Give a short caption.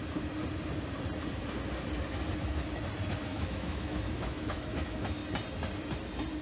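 Tank cars of a long CSX freight train rolling past, with steel wheels clicking over the rail joints in a steady clatter.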